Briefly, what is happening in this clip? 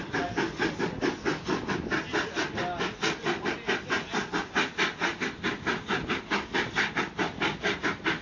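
South African Class 15F steam locomotive working hard up a grade, its exhaust beating in a fast, even rhythm, heard from a coach behind it along with the coach's wheels running on the rails.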